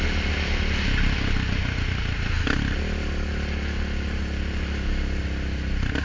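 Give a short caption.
Honda 400EX quad's four-stroke single-cylinder engine running under riding load, heard from the rider's helmet, with wind and rattling over rough ground.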